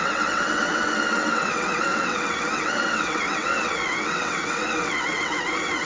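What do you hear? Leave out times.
Cordless drill boring a hole through a block of wood with a large wood-boring bit. The motor whine wavers as the bit bites.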